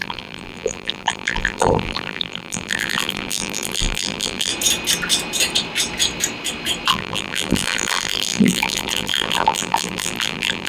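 A fork beating an egg into sweetened milk in a glass bowl: quick clicks of the fork against the glass through the liquid, sparse at first and then settling into an even rhythm of about five a second.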